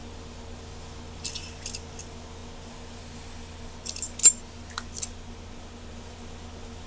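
Light metallic clicks and taps from handling an electric fan's motor assembly and its small parts: a few soft ones about one and a half to two seconds in, then a cluster around four to five seconds in with one sharp click the loudest. A steady low hum runs underneath.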